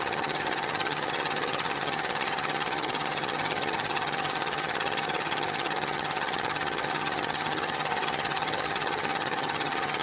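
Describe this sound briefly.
Cine film projector running: a steady mechanical whirr with a constant high-pitched hum and no change in speed.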